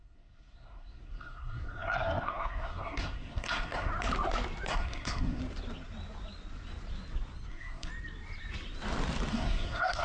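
Male turkey gobbling in rattling bursts, first about one and a half seconds in and again about nine and a half seconds in.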